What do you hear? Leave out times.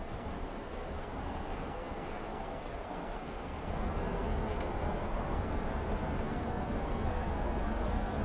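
Mercedes-Benz eCitaro battery-electric city bus driving: a steady low rumble of road and rolling noise.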